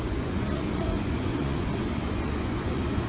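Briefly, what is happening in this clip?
City buses' engines running as they move off from the stands: a steady low rumble.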